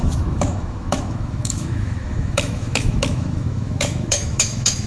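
A series of sharp, light metallic taps, about a dozen, irregular and coming faster in the second half: a hammer tapping a nail into the wall to fix the iron cladding frame in place.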